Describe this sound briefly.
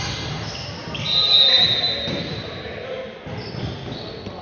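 A basketball bouncing on a gym's hardwood floor during play, with players and bench voices shouting.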